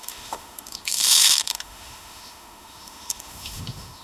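A handful of pearls dropped onto a mussel shell: a brief, loud clattering rattle about a second in, with a few light clicks from the shells being handled.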